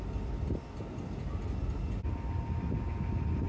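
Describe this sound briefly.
Steady low rumble of a passenger ferry under way.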